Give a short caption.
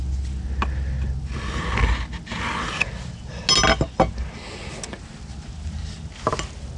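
Pencil scratching along an aluminium speed square on a wooden board, with light clinks and knocks as the square is shifted and set down.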